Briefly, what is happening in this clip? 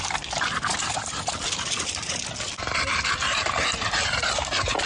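Dogs panting and lapping water from a plastic kiddie pool, a quick run of wet licks and splashes.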